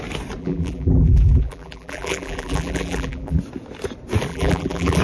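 Plastic packaging crinkling and rustling in the hand, with close handling noise and a dull low thump about a second in.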